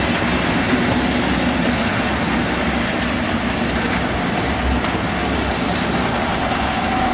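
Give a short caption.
HO scale model train running along the layout's track, a steady rolling noise of its wheels on the rails.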